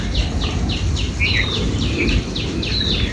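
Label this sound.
bird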